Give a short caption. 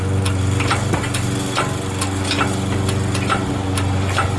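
A small engine running steadily, its drone dipping briefly a few times.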